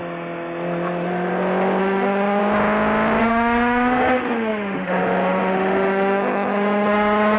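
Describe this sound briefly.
Lotus Exige engine heard from inside the cabin while lapping a track.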